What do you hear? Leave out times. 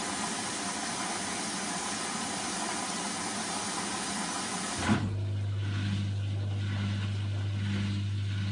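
Hoover Dynamic front-loading washing machine.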